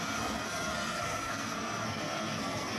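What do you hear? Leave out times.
Hose-fed gas blowtorch burning steadily as its flame singes the leftover hairs off a plucked chicken's skin.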